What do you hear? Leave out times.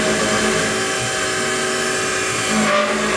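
Small Syil X3 CNC mill running, its spindle whining steadily as a 6 mm end mill rough-cuts a pocket in aluminium under coolant spray.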